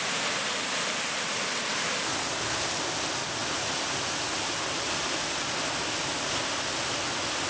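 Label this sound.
whitewater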